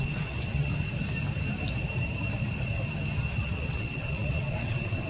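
Outdoor ambience: a steady high-pitched whine holding one pitch throughout, over a low rumble.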